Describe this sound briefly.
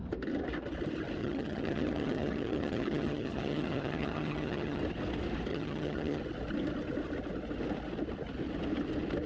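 Case TV450 compact track loader's diesel engine working steadily as the machine pushes dirt.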